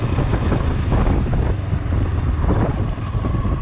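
Motorcycle engine running steadily on the move, with wind rushing over the microphone.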